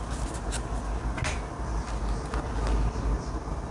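Tarot cards being handled and laid on a table: a few soft clicks and one sharp card snap about one and a half seconds in, over a low steady hum.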